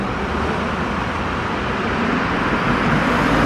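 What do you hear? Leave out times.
Road traffic: cars passing one after another, their tyre and engine noise swelling and fading.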